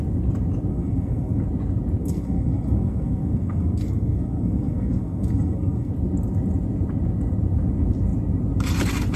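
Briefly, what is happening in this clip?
Steady low rumble inside a vehicle's cabin, with faint chewing and a few light clicks as a mouthful of cheese fries is eaten off a plastic fork.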